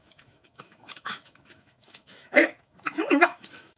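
Close-miked eating: lip smacks and chewing as meat is gnawed off a bone, with quick small clicks throughout. A louder smack about two seconds in is followed by a brief vocal sound.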